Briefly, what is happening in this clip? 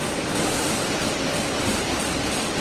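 Fully automatic chain link fence weaving machine running: a loud, steady mechanical noise with fast repeating ticks from the wire-weaving mechanism.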